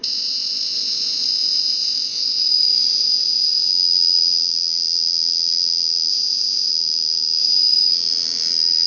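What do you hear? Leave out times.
Vintage Sekonda mechanical alarm wristwatch going off.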